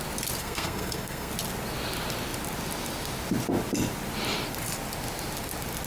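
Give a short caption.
Pork belly slices sizzling over charcoal on a mini fire pit grill, a steady hiss with scattered crackles and pops. A few louder knocks stand out, the loudest two close together late on.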